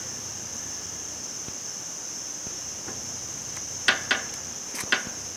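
Four short sharp clicks in two quick pairs, starting about four seconds in, from a plastic inline fuel valve being handled and pushed into a rubber fuel hose. A steady high-pitched tone runs underneath.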